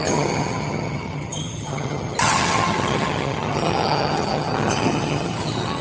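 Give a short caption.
Doubles badminton rally in an echoing hall: rackets striking the shuttlecock, and court shoes squeaking and stepping on the court mat.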